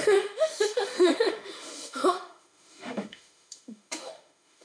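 A boy coughing and making wordless, laughing vocal noises in reaction to an extremely sour candy, loud for about two and a half seconds, then a few short, quieter sounds.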